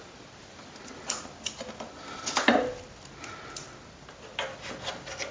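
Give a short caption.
Fairly faint metal clinks, scrapes and knocks as an ArcDroid portable CNC plasma cutter is worked loose and shifted on its steel slide rail, with about half a dozen sharper clanks among quieter rubbing.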